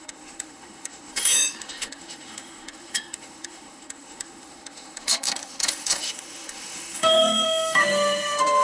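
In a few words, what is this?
mantel clock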